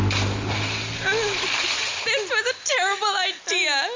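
A car's low engine hum as it drives through a puddle and throws up a loud splash of water lasting about two seconds. Then, from just past halfway, a voice makes short wordless cries that rise and fall in pitch.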